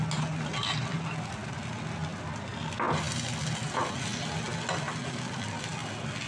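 Zucchini pancake batter sizzling gently in an oiled nonstick pan while a metal spoon spreads and presses it. The spoon scrapes and taps the pan about five times; the loudest tap comes about three seconds in.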